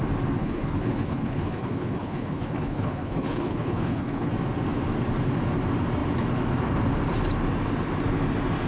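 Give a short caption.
Steady engine and road noise heard from inside a moving car's cabin, mostly low rumble with no sharp events.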